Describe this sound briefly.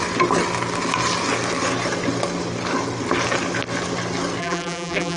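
A wooden spoon stirring finely chopped onions in a metal pot, with frequent short scrapes and knocks against the pot over a soft sizzle. The onions are being dry-cooked without oil, the first stage of doro wet.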